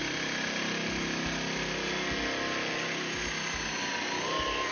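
Cordless drill spinning a hole saw through a two-layer plastic kayak deck: a steady motor whine with the rasp of the saw cutting, stopping just before the end. The saw is run in reverse so it burns slowly through the plastic instead of biting and kicking back.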